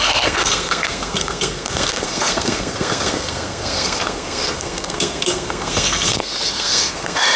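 Handheld camera handling noise: scattered rustles and clicks, with a sharp knock just after the start and another about six seconds in, and a short burst of hiss near the end.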